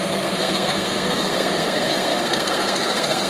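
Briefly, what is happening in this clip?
Tractor engine running under load while its front-mounted reaper cuts through standing cane: loud, steady mechanical noise. A faint whine rises slowly.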